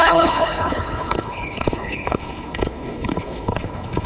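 Footsteps on a hard corridor floor at a steady walking pace, about two steps a second. At the start, the long held note of a man's shouted call dies away.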